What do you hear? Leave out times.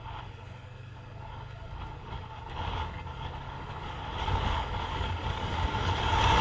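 Yamaha MT-03's 321 cc parallel-twin engine running under way.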